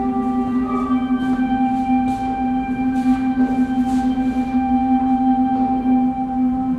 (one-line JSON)
{"title": "Mitte, Kassel, Deutschland - Kassel, old station, north wing, d13, media installation", "date": "2012-09-12 15:30:00", "description": "At the documenta 13 exhibition in one of the buildings at the norther wings of the old station. The sound of a media installation by Haris Epamininoda and Daniel Gustav Cramer. Also to be heard the steps of visitors and silent talking.\nsoundmap d - social ambiences, art places and topographic field recordings", "latitude": "51.32", "longitude": "9.49", "altitude": "182", "timezone": "Europe/Berlin"}